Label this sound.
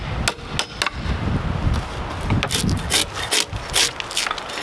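drawknife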